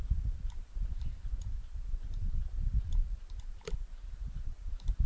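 Computer mouse clicking now and then while it is moved to paint with a brush tool, one click louder about three and a half seconds in, over a low rumble.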